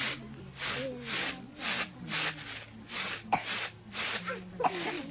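Uncooked rice being winnowed in a round woven tray: each toss sends the grains swishing across the weave, a rhythmic rasp about two to three times a second.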